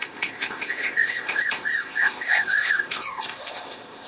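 Golden retriever puppies whining in a rapid string of short, high-pitched cries, several a second, with sharp ticks among them; the cries die away near the end.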